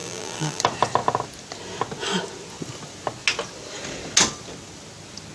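Virginia opossum chewing food in a run of quick crunching clicks about half a second in. Two sharper cracks follow, the louder one about four seconds in.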